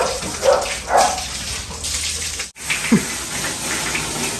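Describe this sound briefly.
Water spraying steadily from a garden hose onto wet dogs and a concrete floor.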